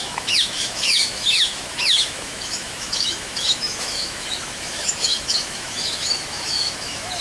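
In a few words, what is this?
bird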